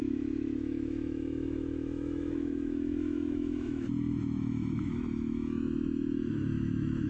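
Small single-cylinder four-stroke engine running hard at steady high revs while under way. Its pitch steps up a little about two-thirds of the way through and again near the end.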